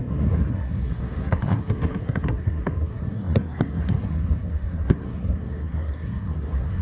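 Aerial fireworks shells bursting overhead: a continuous low rumble of explosions with sharp pops and crackles, including a quick cluster of cracks about two seconds in.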